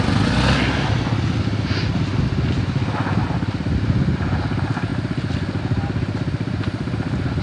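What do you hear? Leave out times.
Vehicle engines running close by on a steep rutted dirt slope.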